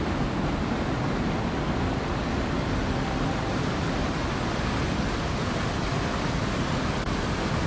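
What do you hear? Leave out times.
Waterfall pouring over rock.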